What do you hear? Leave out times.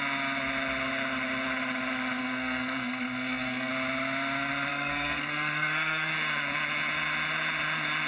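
Yamaha YZ85 two-stroke single engine in a Honda RS125 road-racing bike running hard on track. Its pitch climbs.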